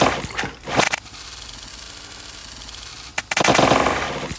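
A die-cast toy monster truck released down a plastic drop playset: a few sharp plastic clacks. About three seconds in comes a splashy burst as it lands in a tub of mud slime, then another sharp knock near the end.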